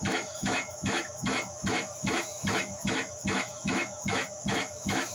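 Whale Gulper 220 diaphragm shower sump pump running, its strokes making a fast, even pulsing rhythm as it pumps water out of the shower tray.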